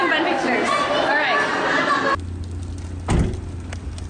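Several people talking at once in a large room, cut off abruptly; then a steady low hum and, a little over three seconds in, a single loud thump of a car door being shut.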